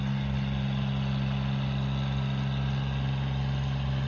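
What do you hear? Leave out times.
The Kubota diesel engine of a 1996 Rammax 2900-HF double-drum trench roller running steadily as the roller drives across a yard.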